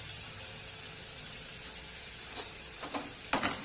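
Chopped onion sizzling steadily in hot oil in a stainless steel kadhai, with a steel spoon scraping and stirring against the pan from about two and a half seconds in.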